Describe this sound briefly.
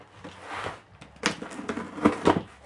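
Box cutter slicing through packing tape on a cardboard box, heard as irregular scrapes and sharp crackling snaps of tape and cardboard.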